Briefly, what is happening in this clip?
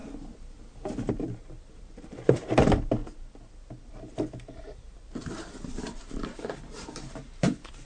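A cardboard shipping case being opened by hand: packing tape torn and the flaps pulled open, with irregular rustling and scraping and several soft thumps as the shrink-wrapped boxes are taken out and set down in stacks.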